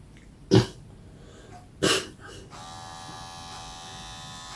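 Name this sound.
blood pressure monitor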